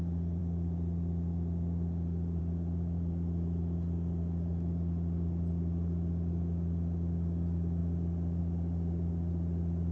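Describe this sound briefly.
Steady drone of an aircraft's engines heard inside the passenger cabin.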